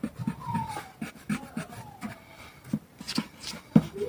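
Eraser rubbing out pencil lines on paper: faint, irregular scratchy strokes.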